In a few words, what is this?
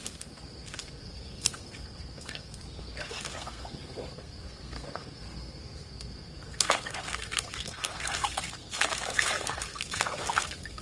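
water splashing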